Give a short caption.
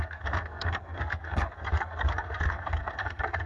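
Homemade battery-powered tracked robot driving, its drive motors and gearing running steadily with a dense rattle of the tracks, heard from a camera mounted on the robot's body.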